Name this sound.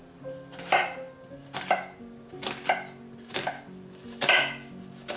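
knife chopping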